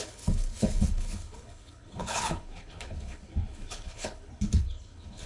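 A cardboard Panini Prizm trading-card hobby box being handled and opened on a table: a series of knocks and thumps as it is turned over and set down, with a scraping cardboard rub about two seconds in.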